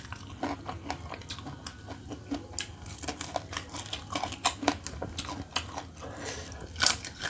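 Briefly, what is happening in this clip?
Chewing and biting into whole roast chicken, its crisp skin crunching in irregular sharp crackles throughout.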